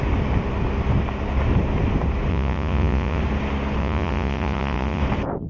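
Wind rushing over a microphone mounted outside a truck driving along a dirt track, over the steady hum of the engine and tyres. A little before the end it cuts abruptly to weaker gusts of wind.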